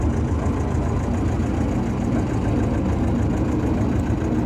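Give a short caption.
Engine of a small open canal boat running at low speed as it passes close by.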